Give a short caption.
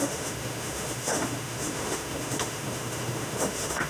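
Pen writing on notebook paper: faint, irregular scratching strokes with scattered light ticks.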